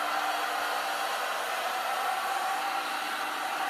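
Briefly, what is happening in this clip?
Electric heat gun blowing steadily, its fan motor running with a faint low hum, as it heats a 1-inch schedule 40 PVC pipe until the plastic goes soft and flimsy enough to press flat into a bow limb.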